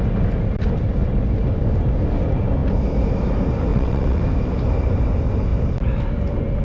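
Wind rushing over the microphone and fat tyres rolling on a dirt road on a downhill fat-bike ride: a steady, low, rumbling hiss.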